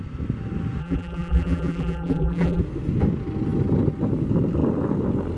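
KAI track-inspection rail car (lori) rolling slowly past close by, its motor running under a rough low rumble from the wheels on the rails. A few sharp knocks come about one and a half, two and a half and three seconds in, as the wheels cross rail joints.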